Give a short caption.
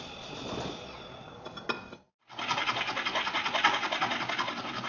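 Metal ring being worked by hand: a run of fast scraping from a hand file on the band after a brief cut.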